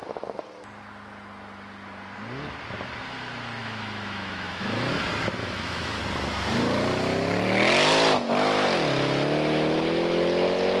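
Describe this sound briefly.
Jaguar XFR's supercharged 5.0-litre V8 revving hard and easing off again and again, its pitch sweeping up and down.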